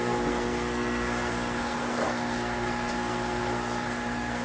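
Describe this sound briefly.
Steady hum of aquarium pumps and filters over a hiss of moving water.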